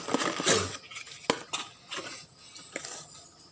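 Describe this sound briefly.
Hands handling a cardboard box and its paper manuals and inner packing: paper and cardboard rustling with scattered light knocks and clicks.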